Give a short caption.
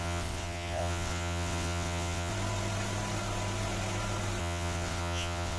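Wood lathe running steadily with a low motor hum as it spins a turned spindle. A few faint ticks come from the stick held against the turning work.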